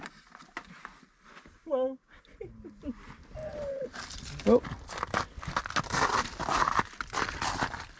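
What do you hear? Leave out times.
Hikers scrambling up a steep, wet, icy rock slab: grunts and wordless exclamations.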